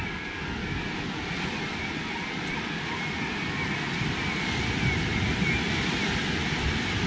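Wind buffeting the microphone over a steady outdoor rushing noise, with faint warbling high tones throughout; it grows a little louder in the second half.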